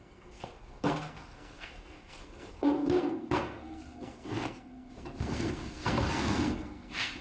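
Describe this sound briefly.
Knocks and clatters of a dark metal roasting pan being set upside down over a sourdough loaf on a baking stone inside an oven, with a short scrape as it is settled in place.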